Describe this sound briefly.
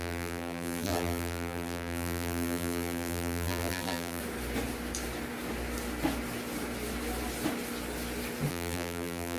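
Fried chicken being eaten by hand: crackles of crisp breading as it is torn and chewed, with scattered sharp clicks.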